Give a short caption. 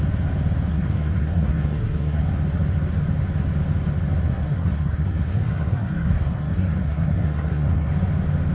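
Ship's engines running with a steady low drone that grows louder as the small cruise ship National Geographic Sea Lion approaches.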